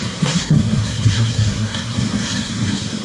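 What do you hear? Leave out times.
Sailcloth of a spinnaker rustling and crackling as it is hauled down and gathered in by hand, with a low, uneven rumble of wind on the microphone.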